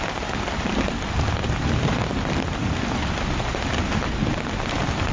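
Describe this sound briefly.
Heavy rain falling steadily on a tarp and tent fabric, with low rolls of thunder swelling up several times.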